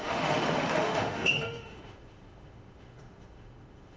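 A vertical sliding chalkboard panel being pushed up along its frame: a noisy slide lasting about a second and a half that ends in a sharp knock as the panel stops.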